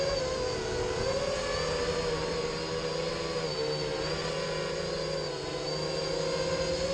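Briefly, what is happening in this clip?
FPV quadcopter's electric motors and propellers whining, heard from the GoPro mounted on the quad. The pitch wavers up and down with the throttle.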